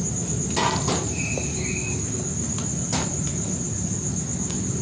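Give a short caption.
Crickets trilling, one unbroken high-pitched trill over a low background hum, with a few soft clicks and knocks.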